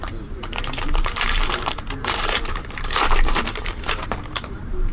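Foil wrapper of a 2020 Topps Pro Debut baseball card pack being torn open by hand and crinkled: a run of crackling rips starting about a second in, loudest a little past the middle.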